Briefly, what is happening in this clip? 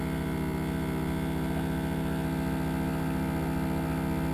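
A motor running with a steady, unchanging hum at one constant pitch.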